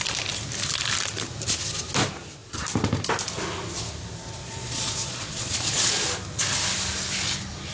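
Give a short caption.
Dry cement powder and small lumps shaken through a plastic colander and pouring into a plastic basin.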